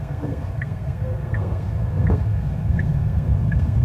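Tesla Cybertruck turn signal ticking steadily inside the cabin, about once every three-quarters of a second, over a low rumble of road and drivetrain noise that grows louder toward the end as the truck pulls away with the boat in tow.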